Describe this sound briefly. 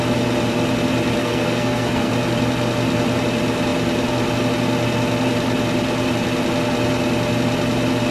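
Small electric motor running at a constant speed with a steady hum. It is turning a magnet past a Hall-effect RPM sensor at about 625 RPM.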